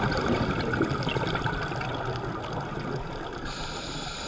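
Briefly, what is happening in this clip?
Scuba regulator breathing heard underwater.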